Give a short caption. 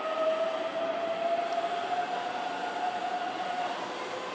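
Keihan 7000-series electric trains pulling out of the station, their traction motors whining with a tone that rises slowly in pitch as they gather speed, over the rumble of the wheels.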